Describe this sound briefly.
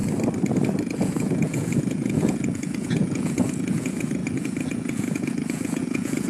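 Engine of a large twin-engine RC model plane running on its one remaining engine, the other having quit in flight, as the plane taxis across grass toward the microphone.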